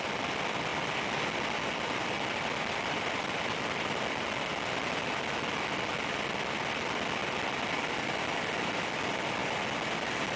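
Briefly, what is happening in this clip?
Helicopter in flight heard from inside the cabin: steady engine and rotor noise with a strong hiss, unchanging throughout.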